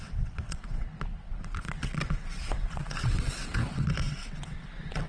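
Close scratching and rustling handling noises with scattered sharp clicks, and a few low thumps about three to four seconds in.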